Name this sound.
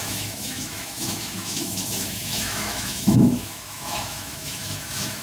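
shower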